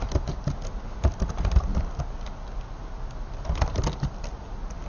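Keystrokes on a computer keyboard, typed in short irregular runs, busiest in the first two seconds and again about four seconds in.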